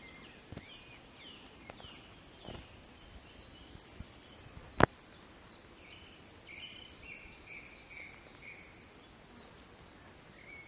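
Meadow crickets chirping in a steady high-pitched hiss, with birds giving repeated short chirps over it. A single sharp click sounds a little past halfway.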